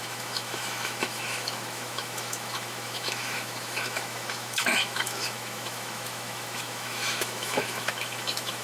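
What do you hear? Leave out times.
Close-miked chewing of a sausage-and-bread sandwich: irregular small wet clicks and smacks of the mouth.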